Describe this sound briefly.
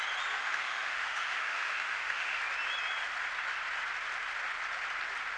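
Arena crowd applauding after a rally is won, with a few high-pitched calls early on; the applause slowly dies down.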